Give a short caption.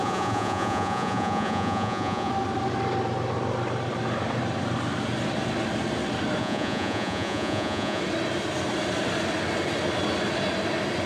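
Freight train passing close by.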